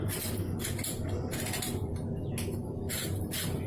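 A small kitchen knife scraping the thin skin off a pointed gourd (parwal), in a series of short, faint scraping strokes roughly every half second.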